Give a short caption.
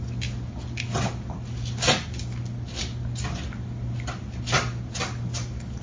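Kitten playing in a cardboard box: a scatter of light scratches and taps from claws and paws on the cardboard.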